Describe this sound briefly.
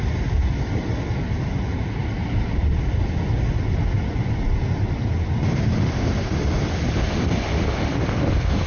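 Sea waves breaking and washing over a rocky shore, with wind rumbling on the microphone.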